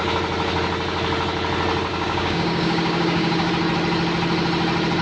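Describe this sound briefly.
29-horsepower Peter diesel engine running steadily, belt-driving a flour mill (atta chakki) and a tube-well water pump: a continuous engine hum over the mill's whirring.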